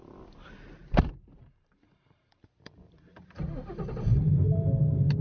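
A car door thumps shut, and a few seconds later the Whipple-supercharged 5.0 V8 of a Mustang GT cranks, catches and settles into a steady idle. Short stepped chime tones sound over the idle near the end.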